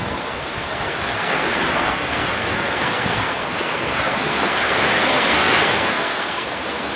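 Choppy sea water washing and splashing, with wind; the wash swells twice, about one and a half seconds in and again around five and a half seconds in.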